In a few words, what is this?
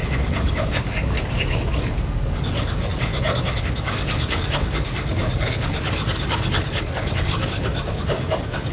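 paintbrush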